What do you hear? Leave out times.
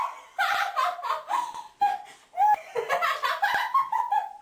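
High-pitched giggling and laughter in quick, breathy runs, with squealing voices mixed in.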